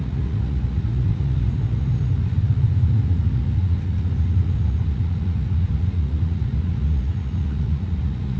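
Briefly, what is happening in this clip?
Steady low mechanical rumble of airport ground machinery, heard from the jet bridge.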